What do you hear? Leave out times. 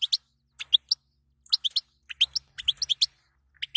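European goldfinch twittering in rapid bursts of high chirps, short phrases repeating with brief gaps.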